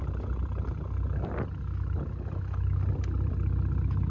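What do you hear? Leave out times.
2016 Chevy Camaro RS's 3.6-litre V6 through a true dual exhaust with Dynomax Race Bullet resonators and no X-pipe, idling steadily.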